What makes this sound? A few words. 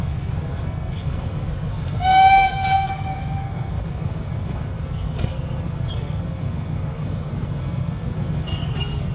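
train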